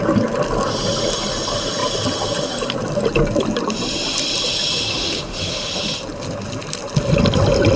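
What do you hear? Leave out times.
Scuba diver breathing through a regulator underwater.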